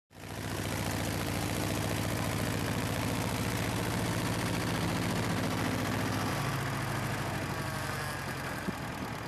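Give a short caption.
Ursus C-330 tractor's two-cylinder diesel engine chugging steadily under load while it pulls a plough through the soil.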